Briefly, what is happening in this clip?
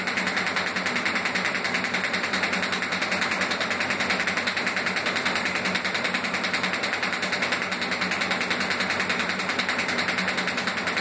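Automatic paper envelope making machine running steadily, a fast, even mechanical clatter.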